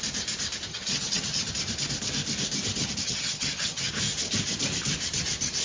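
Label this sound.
paper rubbing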